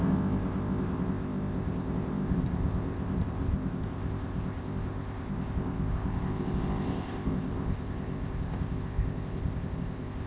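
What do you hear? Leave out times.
A car driving slowly, heard from inside the cabin.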